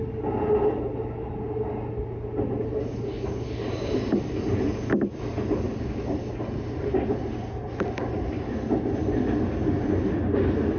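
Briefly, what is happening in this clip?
JR East Chuo Line Rapid electric train running at steady speed, heard from the driver's cab: a low rumble of wheels on rail under a steady whine. A few sharp clicks come from the track along the way.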